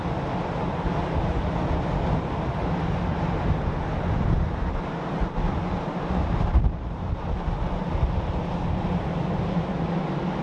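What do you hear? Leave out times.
Electric-hauled freight train of empty double-deck car-carrier wagons rolling past close by: a steady rumble of wheels on the rails with a low hum running under it.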